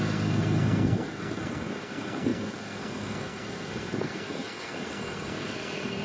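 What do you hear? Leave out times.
Heavy diesel earthmoving machinery at work: a bulldozer's and dump trucks' engines running, rising and easing off with the load.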